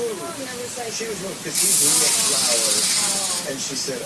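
Flip-dot display panel flipping a large number of its dots at high speed, heard as a rapid rustling hiss that starts a little under two seconds in and lasts about a second and a half.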